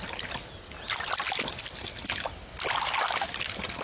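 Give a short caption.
Crickets chirping in a steady, pulsing high trill, broken by several bursts of camp-work handling noise.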